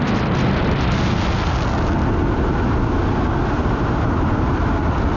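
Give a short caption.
Steady road and wind noise inside a moving car with the windows open.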